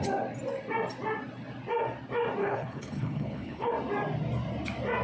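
A dog barking repeatedly in short yaps, in several quick clusters, with a couple of sharp clicks from plastic being handled.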